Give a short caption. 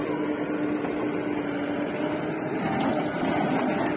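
Diesel engines of a backhoe loader and a tractor running steadily with a steady whine.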